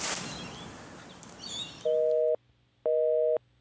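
Telephone busy signal: two half-second beeps of a steady two-tone chord, half a second apart, starting about two seconds in.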